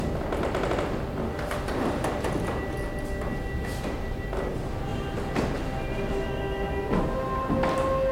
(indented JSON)
{
  "title": "Hof van Busleyden, Mechelen, België - Footsteps",
  "date": "2019-02-02 16:20:00",
  "description": "[Zoom H4n Pro] Creaking wooden ceiling/floor of the room above.",
  "latitude": "51.03",
  "longitude": "4.48",
  "altitude": "6",
  "timezone": "Europe/Brussels"
}